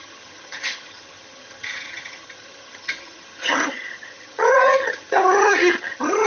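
A man's voice making drawn-out, wordless noises close to the microphone: several separate calls that bend up and down in pitch, starting about two-thirds of the way in, after a few faint clicks.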